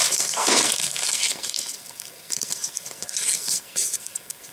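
Plastic crinkling in irregular bursts, loudest about a second in, as a trading card is slid into a soft plastic card sleeve and then a rigid top loader.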